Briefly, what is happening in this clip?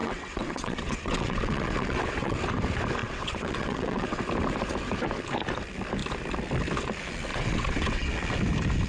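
Trek Farley fat bike riding over stony trail: the tyres rumble with a constant patter of knocks and rattles from the bike, and wind buffets the microphone.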